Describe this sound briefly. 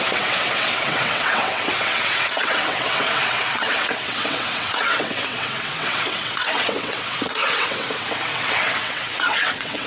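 Metal spatula scraping and knocking against a steel wok as sauced pork ribs are stir-fried.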